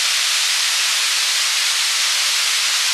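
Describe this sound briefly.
Steady rushing of a waterfall: a constant, even hiss of falling water.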